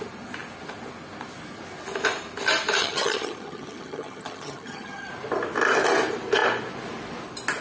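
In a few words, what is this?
dishes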